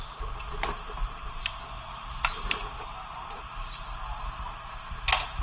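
Handling noise as paper and car trim are worked by hand: a few sharp clicks and taps, then a louder crackling rustle of paper near the end, over a steady background hum.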